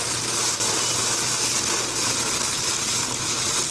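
Thin plastic carrier bag crinkling and rustling continuously as it is handled and crumpled in the hands.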